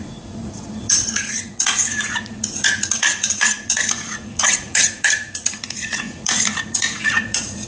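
Steel spoon clinking against a small stainless-steel bowl while stirring butter into hot water: a run of sharp metallic clinks, about two or three a second, each with a brief ring.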